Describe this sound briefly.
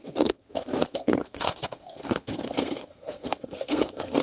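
Close-miked crunching of frosty ice being bitten and chewed, a dense, continuous run of crisp crackles.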